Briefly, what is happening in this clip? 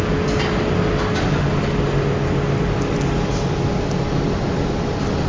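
Konstal 105Na tram heard from inside the passenger compartment while running along the track: a steady rumble of wheels on rails with a low hum from the DC traction motors. A few faint clicks and squeaks come through now and then.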